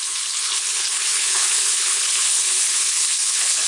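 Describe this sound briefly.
Chopped onion sizzling in hot oil with garlic, ginger and whole spices in the base of a stainless steel pressure cooker, stirred with a wooden spoon.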